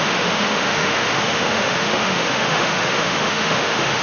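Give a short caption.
Steady, even rush of a tall waterfall falling down a cliff face.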